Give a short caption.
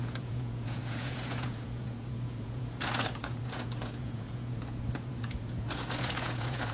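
Packing paper rustling and crinkling in irregular bursts as cats step on, paw and pounce through it.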